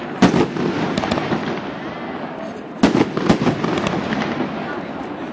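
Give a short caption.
Fireworks display.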